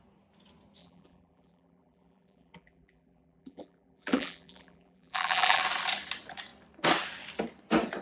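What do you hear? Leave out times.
Shark upright vacuum's clear plastic dust canister being emptied into a kitchen bin: a run of plastic clicks, knocks and rattles as it is opened and tapped.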